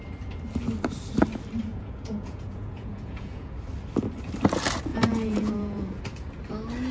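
Handling noise from sneakers in a paper-lined shoebox: scattered taps, clicks and light rustles. A brief low drawn-out tone comes about five seconds in, and a shorter one near the end.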